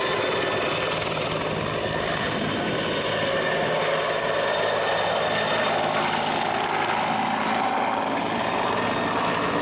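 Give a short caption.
Bell 412 twin-engine helicopter flying past, its rotor and turbine running loud.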